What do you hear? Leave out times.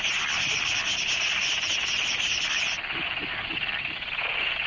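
Dense frog chorus, a loud continuous rasping made of many rapid pulses.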